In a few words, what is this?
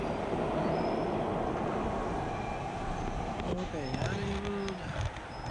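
subway station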